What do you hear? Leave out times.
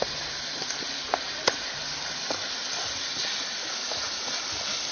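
Steady rush of running creek water.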